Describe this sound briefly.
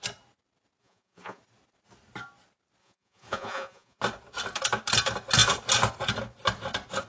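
Sheet-metal housing of a Super Technicolor 580 film projector being fitted back over its chassis: clanks, clicks and rattles of metal parts knocking together.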